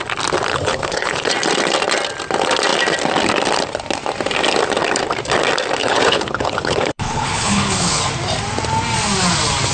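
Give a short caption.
A dense run of clicks and clatter: the shells of live snails knocking together as a hand stirs and sorts them in a metal pot of water.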